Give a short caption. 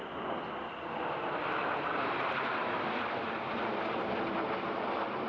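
A formation of Red Arrows BAE Hawk T1 jets flying past overhead with a loud, steady jet-engine noise.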